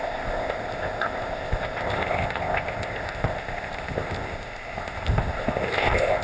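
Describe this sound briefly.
Muffled water noise heard from a camera under the sea surface.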